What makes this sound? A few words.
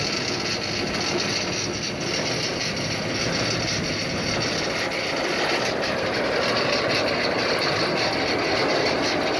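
tractor engine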